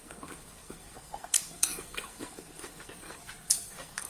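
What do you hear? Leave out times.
A metal spoon clinking and scraping against a ceramic soup bowl in irregular sharp taps as clear spinach soup is eaten, with chewing and sipping between the taps.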